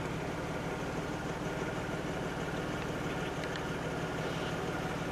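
A vehicle engine idling steadily with an even low rumble, and a couple of faint clicks about three and a half seconds in.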